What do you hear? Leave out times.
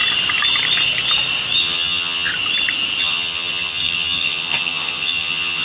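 Soaked tamarind being squeezed by hand over a bowl of tamarind water.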